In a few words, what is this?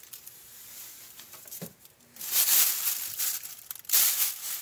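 ferret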